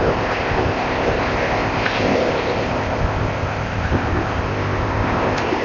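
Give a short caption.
Small sea waves washing and lapping in shallow water at the shore, with wind on the microphone.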